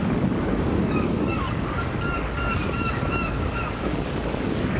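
Wind buffeting the microphone over the steady rush of water from a boat in a harbour. From about one and a half to three and a half seconds in, a bird calls a quick run of short repeated notes.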